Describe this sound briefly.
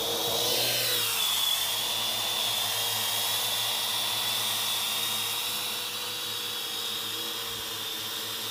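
Parrot AR.Drone quadcopter's four electric motors and propellers spinning up and lifting off.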